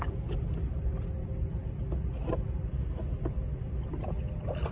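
Steady low rumble of wind and water lapping around a small boat, with a few faint knocks and taps while a caught hybrid striped bass is lowered back into the water.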